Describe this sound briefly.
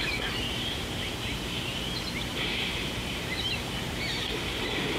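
Many wild birds calling and chirping at once in a continuous chorus, over a faint steady low hum.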